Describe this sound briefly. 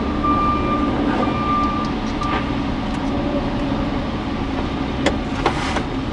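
Steady background noise of an industrial area, a low hum with a faint steady whine, with a few sharp clicks of a screwdriver working the screws on the side of a car's glove box.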